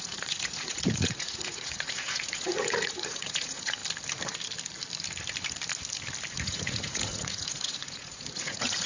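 Battered fish bajji pieces deep-frying in hot oil in a steel kadai, a constant fine crackling sizzle.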